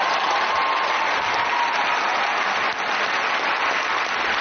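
Large audience applauding steadily after a question.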